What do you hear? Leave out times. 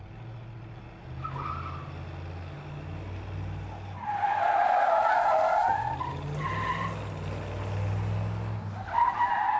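Muscle car driving and skidding.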